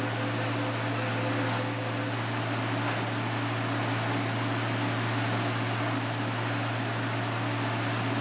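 East Rail Line electric train standing at the platform with its doors closing, its onboard equipment giving a loud, steady low hum. A fainter higher tone in the hum stops about two seconds in.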